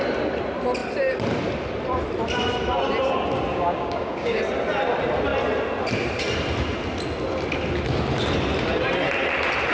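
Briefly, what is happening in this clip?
A futsal ball being kicked and bouncing on an indoor court, repeated sharp knocks echoing in a large hall, under players' and spectators' shouts and chatter that swell several times.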